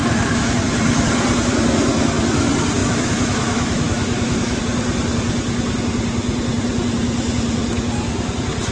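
Steady low hum over an even hiss, holding unchanged throughout.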